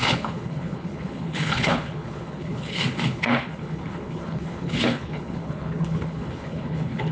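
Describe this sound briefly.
Kitchen knife chopping cabbage on a plastic cutting board: a dozen or so sharp, irregular knocks of the blade on the board, some in quick pairs, over a steady low hum.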